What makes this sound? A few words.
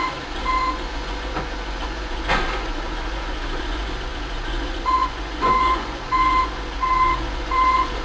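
excavator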